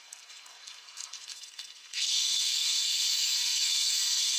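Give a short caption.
Small Harbor Freight wood lathe running with a steady whine while sandpaper hisses against the spinning cherry spindle.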